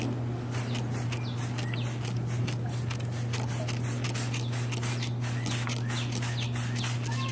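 Fine water spray spattering on a blue-and-gold macaw's feathers and perch, a dense, irregular crackle of droplets, with a few short chirps from the macaw and a steady low hum underneath.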